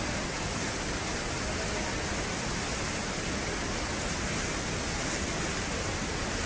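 A muddy flash-flood torrent rushing, a steady noise of churning floodwater with no let-up.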